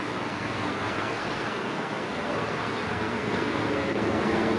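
EMD GT46MAC (WDG4) diesel-electric locomotive approaching with a passenger train, its 16-cylinder two-stroke 710 diesel running steadily and growing gradually louder.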